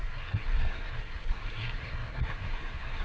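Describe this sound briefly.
Skis hissing and scraping over groomed snow on a downhill run, with wind buffeting the microphone in uneven low thumps.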